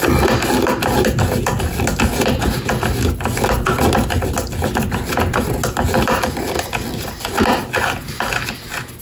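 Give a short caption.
Wrench working at the nut of a small idler wheel in a tight spot: light, irregular metal clicks and scrapes, with a few sharper clicks.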